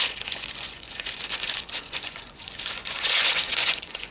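Clear plastic wrapping crinkling as hands handle it and pull it off a mini tripod. The crackling comes in irregular rustles, and the loudest comes a little after three seconds in.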